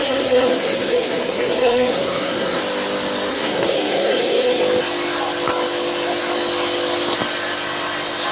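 Steady hum and hiss of aquarium air pumps and filters, with several held humming tones that shift as the camera moves between tanks. One sharp click about six seconds in.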